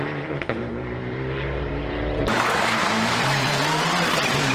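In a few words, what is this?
rally car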